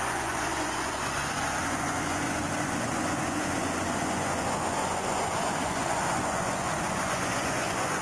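Mercedes-Benz O371RSD coach passing close by and pulling away down the highway, its engine and tyres mixed with steady traffic noise. The sound cuts off suddenly near the end.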